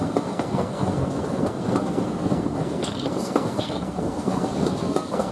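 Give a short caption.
Steam-hauled passenger train running along the line, heard from an open carriage window: a loud, steady rumble of wheels on the track mixed with rushing air.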